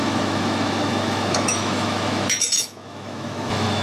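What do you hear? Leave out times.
Metal lathe: clinks and sharp knocks of metal tools as the workpiece is set and clamped in the collet chuck, over a steady shop hum.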